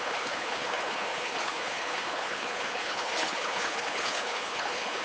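Double-decker diesel bus idling at a stop under cover: a steady, noisy engine and fan sound with a faint steady hum, and a few light clicks and rattles about three and a half to four and a half seconds in.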